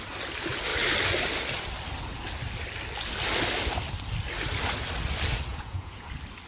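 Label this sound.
lake waves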